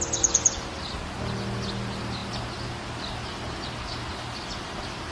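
Birds chirping, with a quick run of about five sharp chirps just after the start as the loudest sound.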